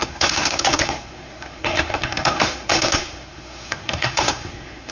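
Typing on a computer keyboard: quick keystrokes in three short bursts with pauses between.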